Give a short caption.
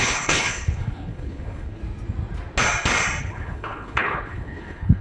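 Claw hammer striking a steel spike set against a wooden door-jamb joint.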